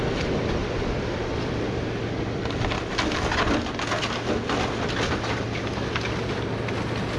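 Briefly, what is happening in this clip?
Takeuchi TB2150 excavator's diesel engine running steadily under load as its arm tears into a house roof, with repeated bursts of wood cracking, splintering and crunching several times over.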